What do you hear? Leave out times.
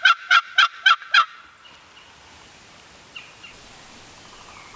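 Turkey yelping.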